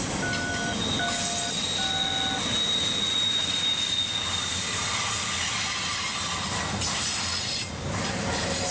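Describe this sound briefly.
Loaded double-stack container well cars rolling past on a curve: a steady rumble of wheels on rail.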